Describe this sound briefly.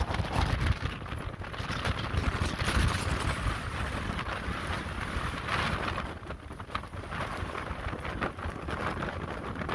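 Strong wind of a severe storm gusting and buffeting the microphone, rising and falling in uneven gusts.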